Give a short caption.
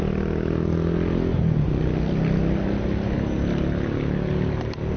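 Steady wind and road rush from a bicycle ride.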